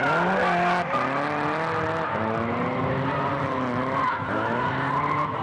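Drift car engine revving hard, its pitch dropping sharply at the start and then rising and falling repeatedly as the throttle is worked, over the hiss of tyres sliding sideways.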